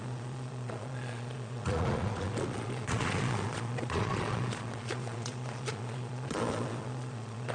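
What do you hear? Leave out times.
A basketball bouncing on a hardwood gym floor during dribbling and shooting drills. Irregular sharp thuds ring on in the big hall, some coming in quick runs of two or three.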